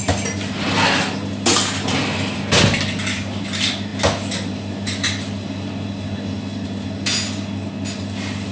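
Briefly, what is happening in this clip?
Commercial kitchen sounds: a steady low electrical hum with a few scattered clinks and knocks of metal kitchenware.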